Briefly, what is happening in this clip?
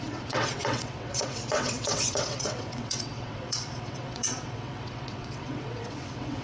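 Chef's knife slicing cooked chicken breast and knocking on a wooden cutting board, with a metal fork clinking against the blade and board: irregular sharp taps in small clusters.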